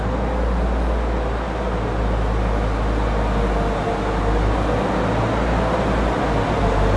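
DMG Mori DMF 260-11 five-axis CNC mill running a program behind its closed doors: a steady machine noise with a low hum and a faint steady tone.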